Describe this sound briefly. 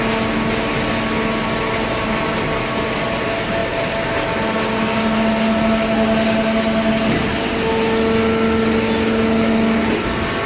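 Horizontal cardboard baler plant running: a steady machine drone with a humming tone from its motors, swelling briefly a few times, especially late on.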